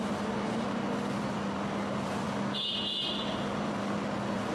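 Steady background noise with a low hum, and a brief high-pitched tone about three seconds in.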